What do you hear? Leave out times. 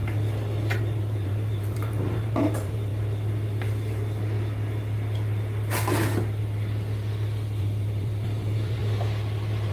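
A steady low hum, with a few light knocks and clicks of a knife and plate as slices of chocolate mousse cake are served.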